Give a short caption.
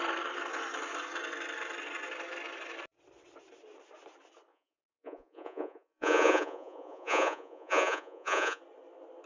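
Hand chisel cutting a spinning wooden handle blank on a belt-driven wood lathe, a dry scraping as the shavings come off.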